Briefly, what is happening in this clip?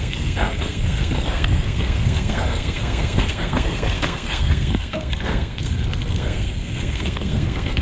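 Mountain bike riding down a dirt singletrack heard from a GoPro on the rider: a constant low rumble of wind and tyres, with steady rattling and knocking from the bike over roots and rocks.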